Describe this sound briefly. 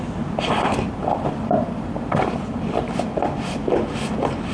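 Newfoundland dog licking and gnawing a frozen dog treat out of a small plastic pot: an irregular run of licks and sharp clicks and knocks of tongue and teeth against the plastic.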